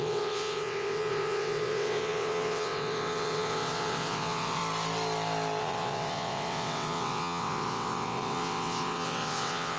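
Econo Rod pulling tractor's engine at high revs, pulling hard against a weight-transfer sled. The note is loud and steady, and its pitch sags slightly about two-thirds of the way through as the load builds.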